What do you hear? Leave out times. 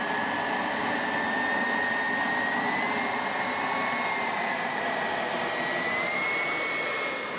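Miniature gas turbine of a model GT3 turbine locomotive running: a high-pitched whine over a steady rushing exhaust.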